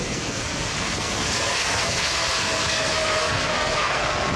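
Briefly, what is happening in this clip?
The four GEnx turbofans of a Boeing 747-8 freighter at takeoff thrust as it rolls, lifts off and climbs away.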